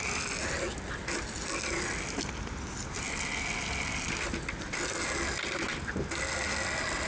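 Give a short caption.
Hissing spray of a thin liquid jet hitting a surfboard, breaking off briefly several times.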